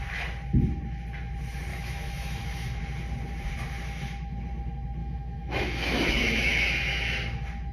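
A tearful woman's long, breathy exhale, like a heavy sigh, lasting over a second near the end, over a faint steady hum. A dull thump about half a second in.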